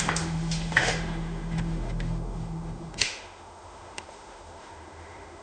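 A few small clicks over a low steady electrical hum as the lights are switched off. About three seconds in, a sharp click and the hum cuts off, leaving a very quiet, still room tone.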